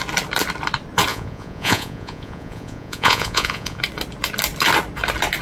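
Plastic snack packaging being handled and opened: a run of small, irregular clicks and crinkles.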